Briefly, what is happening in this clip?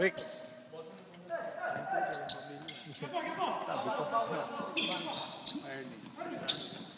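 A basketball bouncing on a hardwood gym floor, a scattering of sharp, irregular thuds, with people talking.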